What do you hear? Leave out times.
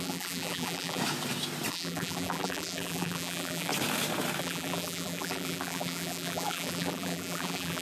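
Hollow plastic ball-pit balls clicking and rustling irregularly as a Shetland sheepdog puppy roots and scrambles among them.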